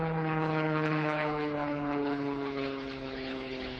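Wolf Pitts Pro aerobatic biplane's piston engine and propeller flying past, its note falling steadily in pitch as it goes by.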